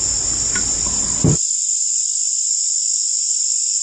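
Steady, high-pitched insect chirring that goes on without a break. About one and a half seconds in there is a single short knock, and after it the low background noise drops away, leaving only the chirring.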